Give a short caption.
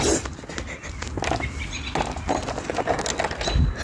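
Handling noise.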